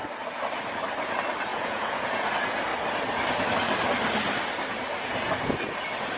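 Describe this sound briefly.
An EMD WDP-4 diesel locomotive sounds a long, steady multi-tone horn as it approaches.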